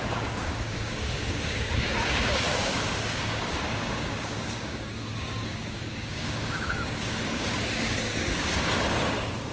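Small sea waves breaking and washing up a sandy shore, swelling twice, with wind rumbling on the microphone underneath.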